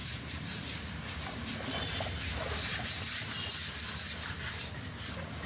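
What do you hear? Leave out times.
Several men scrubbing an elephant's wet hide with hand-held blocks: many quick, repeated scrubbing strokes from different hands, overlapping one another.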